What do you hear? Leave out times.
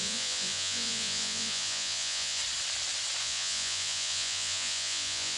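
Diced pork sizzling steadily in oil in a steel wok.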